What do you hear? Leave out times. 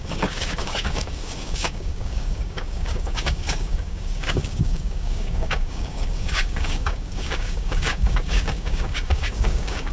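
Livestock guardian dog puppies moving about on a tarp: faint, irregular clicks, scratches and rustles of small paws and claws.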